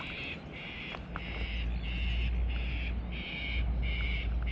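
A bird calling in a run of harsh, evenly repeated notes, about two a second, with a low rumble underneath through the middle.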